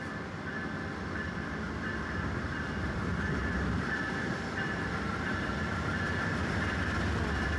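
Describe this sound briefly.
Amtrak Southwest Chief passenger train, led by GE Genesis diesel locomotives, approaching at slow speed and growing louder.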